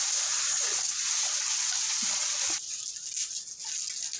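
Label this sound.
frying oil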